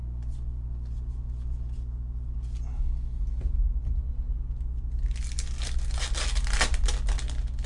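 Foil Pokémon booster pack being torn open and its wrapper crinkled: a loud burst of crackly tearing and rustling from about four and a half seconds in, lasting two seconds or so. Faint card-handling clicks come before it, over a steady low hum.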